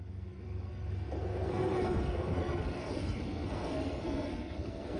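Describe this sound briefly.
Passenger train hauled by a D19E diesel-electric locomotive.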